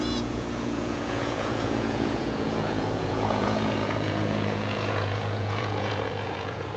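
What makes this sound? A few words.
zebra finch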